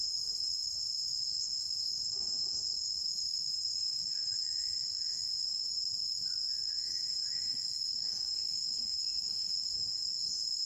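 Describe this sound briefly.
Loud, steady, high-pitched insect chorus.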